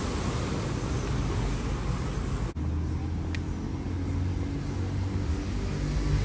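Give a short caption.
Street traffic noise from cars passing.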